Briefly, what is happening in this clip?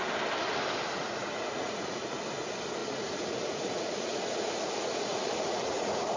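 Sea waves breaking, the surf swelling and fading several times as each wave comes in and washes back.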